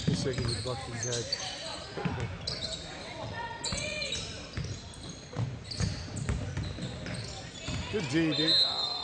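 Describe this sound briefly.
Basketball game in a large, echoing gym hall: a basketball bouncing on the wooden court amid the calls and shouts of players and spectators.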